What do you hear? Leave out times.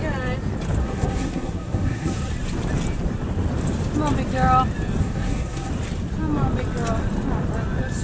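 Steady wind buffeting the microphone on an open boat, a dense low rumble throughout, with faint bits of a voice now and then.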